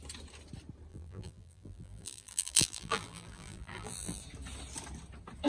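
Dry firewood sticks being handled on a clay hearth: light clattering and knocks, with one sharp crack about two and a half seconds in. Just before the end comes a brief, loud, pitched call.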